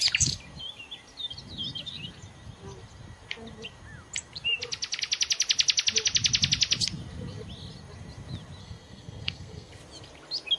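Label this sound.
songbird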